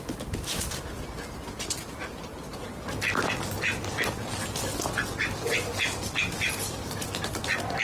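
A duck and a dachshund scampering about on patio paving, with duck calls. From about three seconds in there is a run of short sharp sounds, about three a second.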